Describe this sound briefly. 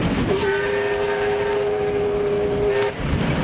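Steam locomotive 50 3673, a German class 50 2-10-0, running with its train: a loud, steady rumble of wheels and running gear on the rails.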